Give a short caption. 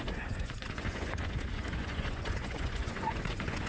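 Orbea Rise H15 e-mountain bike rolling fast down a dirt singletrack: a steady low rumble of tyres and air rushing past the microphone, with constant fine rattling and clicking from the bike over the bumps.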